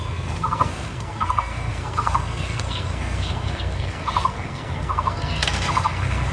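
An animal calling in a steady rhythm: short rattles of three or four quick pulses, about one every three-quarters of a second, pausing for a couple of seconds midway. A brief rustle about five and a half seconds in.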